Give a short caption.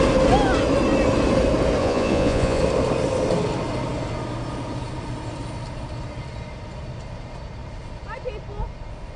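Norfolk Southern diesel locomotive's air horn sounding in three blasts over the low engine rumble, its pitch dropping as the locomotive passes.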